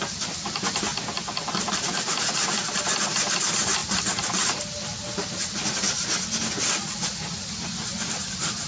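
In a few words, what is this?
pastel stick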